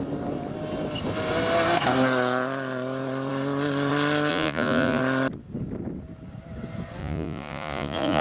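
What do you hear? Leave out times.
Ford Fiesta rally car's engine running hard at high revs on a gravel stage.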